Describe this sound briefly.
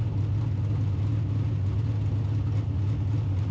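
Dirt late model race car's V8 engine idling steadily, heard from inside the cockpit, with an even, unchanging pitch.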